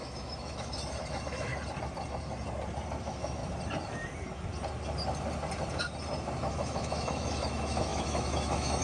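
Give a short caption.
Heavy diesel earthmoving machinery, a dump truck and a crawler bulldozer, running steadily under load as a load of sand is tipped and pushed, with a couple of brief high squeals late on.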